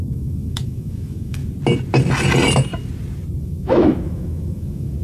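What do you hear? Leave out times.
Sparse soundtrack effects over a low hiss.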